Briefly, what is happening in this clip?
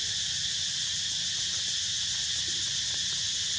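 Steady, continuous drone of a forest insect chorus, several high-pitched layers held at an even level.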